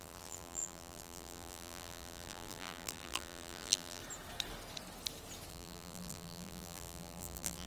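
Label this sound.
tit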